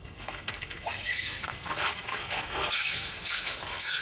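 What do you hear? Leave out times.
Baby long-tailed macaque screaming in distress.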